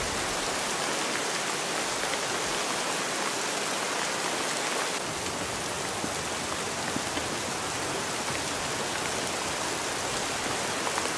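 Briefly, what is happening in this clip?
Steady rain.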